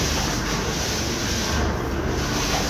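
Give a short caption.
A 36 cm wool paint roller with an 18 mm nap rolling wet paint over a smooth wall.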